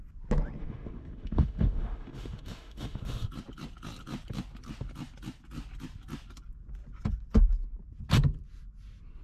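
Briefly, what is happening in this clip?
Hands cleaning a car interior: a cloth wiping and rubbing on the seat and center console, with handling knocks and thumps.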